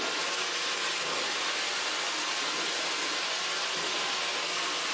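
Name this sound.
hiss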